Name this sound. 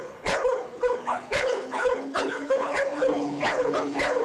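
dog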